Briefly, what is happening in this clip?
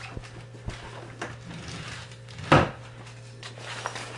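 Handling noises around a wooden desk and a backpack: scattered soft knocks and rustles.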